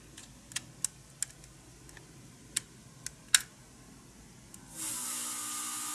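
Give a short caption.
Airbrush spraying paint.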